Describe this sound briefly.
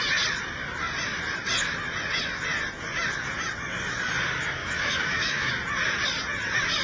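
A large flock of crows cawing without pause, many calls overlapping into a continuous din.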